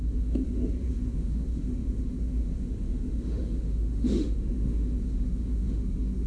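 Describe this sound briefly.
Hitachi Heat Recycle washer-dryer running with a steady low hum and rumble.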